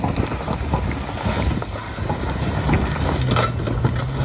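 Off-road vehicle driving over loose rock, its engine running under a rough rumble of tyres and many small clicks of stones, with wind on the microphone. A steady low engine note comes in about three seconds in.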